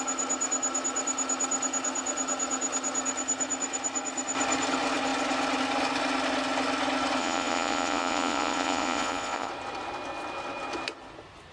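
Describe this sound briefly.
Small benchtop metal lathe running steadily with a DMLS titanium part spinning in its three-jaw chuck during a boring cut.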